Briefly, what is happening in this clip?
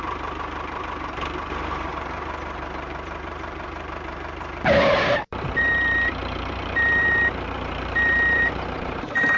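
Vehicle engine idling steadily with a low hum.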